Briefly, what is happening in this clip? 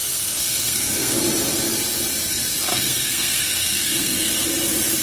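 Compressed-air undercoating spray gun hissing steadily as it sprays rust proofer through a long flexible wand inside a rocker panel.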